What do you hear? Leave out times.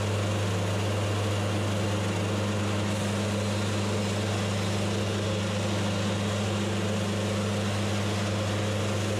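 Wood-Mizer portable band sawmill running steadily at a constant pitch, its band blade sawing lengthwise through a log in one continuous pass.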